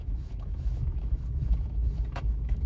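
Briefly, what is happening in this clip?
Inside a Toyota Land Cruiser crawling over a rough dirt two-track: a steady low rumble of engine and tyres, with a handful of sharp creaks and knocks from the body and suspension over the bumps.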